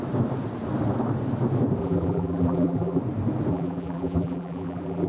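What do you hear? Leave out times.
Thunder rolling close by.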